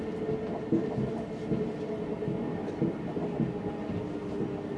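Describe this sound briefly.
RER A MI84 electric train heard from inside the carriage.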